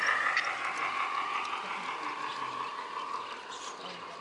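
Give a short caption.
Garden-scale model train's wagons rolling past on the track with a steady rattling hum, fading as the train moves away.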